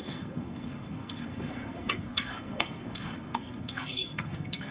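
Metal spatula stirring and scraping thick yellow pea curry (ghugni) in a metal kadai, with several sharp clinks against the pan from about two seconds in, over a steady low hum.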